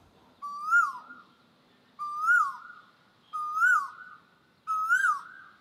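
Male Asian koel calling its "ko-el" ("uwu") call: four whistled notes about a second and a half apart, each sliding up and then dropping.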